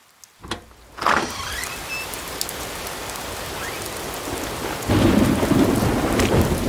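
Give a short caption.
Thunderstorm.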